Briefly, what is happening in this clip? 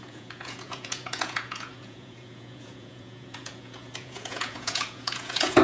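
Protective paper being peeled by hand off a black plastic deck plate: intermittent crinkling and tearing of the paper, with scattered light taps and clicks as the plate is handled, over a faint steady hum.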